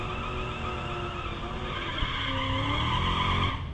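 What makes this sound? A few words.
race car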